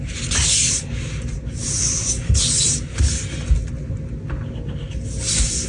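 Sharpie permanent marker rubbing across paper in several short strokes as it traces outlines. A few soft knocks come a little before the middle.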